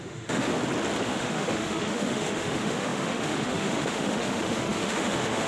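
Swift river rapids rushing over rocks, a loud steady rush of white water that starts abruptly less than half a second in, after a brief quieter lapping of calm water.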